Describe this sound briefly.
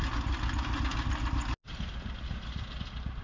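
Old tractor engine running with an even, rapid pulsing beat as it pulls a hay rake.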